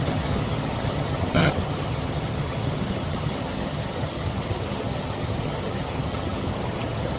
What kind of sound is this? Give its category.
Soundscapes > Nature